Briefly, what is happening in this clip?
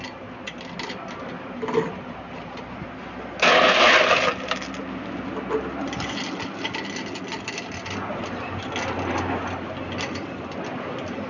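Light expanded clay (LECA) pebbles scooped by hand and dropped into a glass jar around a plant's roots: a run of small clicks and rattles against the glass and each other.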